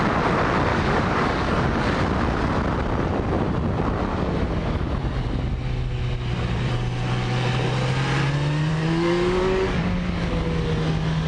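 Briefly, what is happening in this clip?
Kawasaki Z1000's inline-four engine under hard riding, its note rising and falling with throttle and gear changes, under heavy wind rush.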